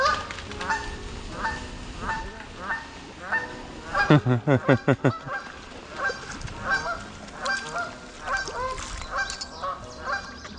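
Geese honking over and over in short repeated calls, with a louder rapid burst of about half a dozen falling honks about four seconds in.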